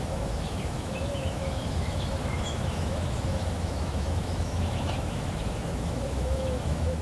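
Outdoor ambience: a steady low rumble with faint bird chirps scattered through it, fading out at the end.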